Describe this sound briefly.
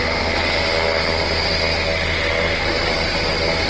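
Air ambulance helicopter taking off and climbing away overhead, its rotor and engines making a loud, steady noise.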